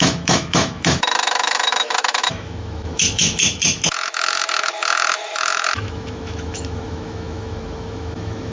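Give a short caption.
A hammer tapping folded flanges of thin sheet metal against a steel plate, in two quick runs of about five blows each. Stretches of rough scraping noise come before, between and after the blows.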